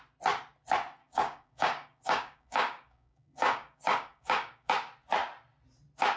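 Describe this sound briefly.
Kitchen knife chopping peeled carrots on a cutting board.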